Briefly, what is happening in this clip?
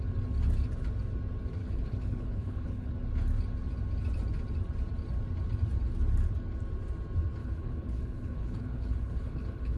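Cabin noise inside the upper deck of a Scania double-decker coach on the move: a steady low rumble of engine and road, with a faint steady hum above it.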